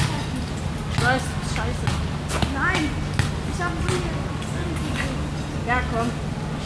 kids playing football in a fenced area. comeniuzplatz, friederichshain, berlin. recorded with zoom 4hn - normalized.
the weather is beautiful.